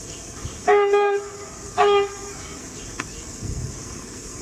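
Diesel locomotive horn sounding two short blasts about a second apart, each a steady chord-like tone.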